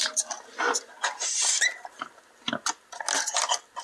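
Scattered light clicks and crackles from handling the small plastic RC crawler and its wiring, with a short hiss in the middle and the sharpest click a little after three seconds in.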